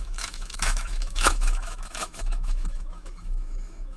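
Foil wrapper of a 2020 Select football card pack being torn open and crinkled by gloved hands, in a quick series of rips, the loudest about one and a half seconds in, then softer rustling.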